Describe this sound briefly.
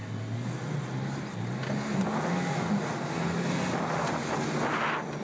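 Off-road vehicle engine running while driving across sand dunes, its pitch rising and falling with the throttle, under steady rushing noise with a few knocks and rattles.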